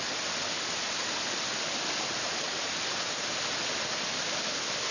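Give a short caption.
Small cascade on a rocky mountain stream: a steady, even rush of water pouring over boulders, bright and hissy, with no breaks.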